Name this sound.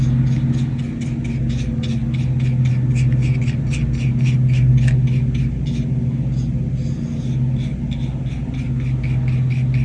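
drawing on paper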